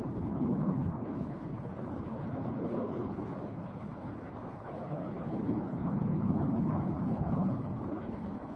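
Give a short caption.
Jet engines of a departing Boeing 767-300ER airliner on climb-out, a deep rumble that swells and fades in waves.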